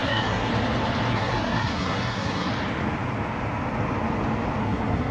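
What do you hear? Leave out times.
Steady road traffic noise from cars on the road.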